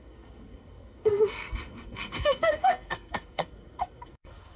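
A person laughing in short, breathy bursts, starting about a second in, with a few sharp clicks mixed in.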